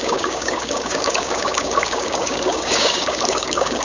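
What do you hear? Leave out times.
Chopped dry ice bubbling steadily in a sink of cold water, a dense even patter of bubbles as the frozen carbon dioxide turns back to gas.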